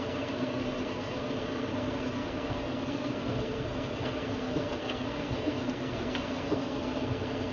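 John Deere tractor's diesel engine running steadily at low revs, heard from inside the cab as the tractor drives slowly across a field, with a few faint clicks.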